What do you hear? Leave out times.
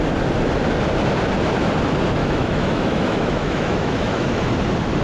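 Black Sea storm waves breaking and washing against a seawall in a steady loud rush of surf, with wind buffeting the microphone.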